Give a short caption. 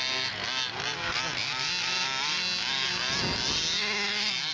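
Several HPI Baja 1/5-scale RC buggies' small two-stroke petrol engines revving up and down, overlapping, with pitch rising and falling as the throttles open and close.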